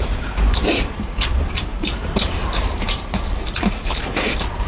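Hand mixing rice with curry gravy on a steel plate: irregular wet squishes and the clicks of fingers scraping the metal, with a few louder ones about a second in, midway and near the end.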